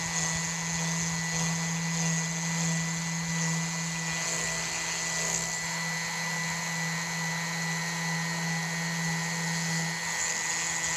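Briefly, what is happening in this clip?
DeWalt 660 router on an MPCNC machine milling pine with a single-flute bit at about 10,000 RPM, a steady motor hum and whine over the hiss of chips being cut.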